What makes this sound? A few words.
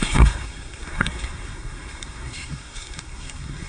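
snowboard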